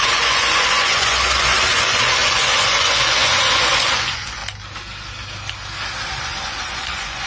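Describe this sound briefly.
Original Roomba's vacuum motor running with a steady hiss.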